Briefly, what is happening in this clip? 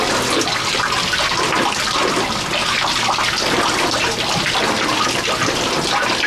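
Steady running and splashing water.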